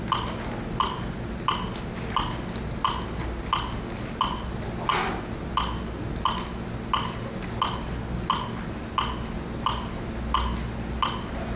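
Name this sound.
percussion tick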